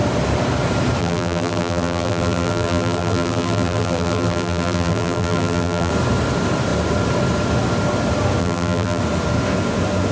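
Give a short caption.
Paper slitter-rewinder and its trim-waste extraction blower running: a steady mechanical rush of air and machinery with a few constant whining tones over it.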